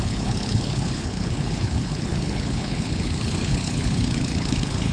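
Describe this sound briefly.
Steady low engine rumble of motor traffic, running without change.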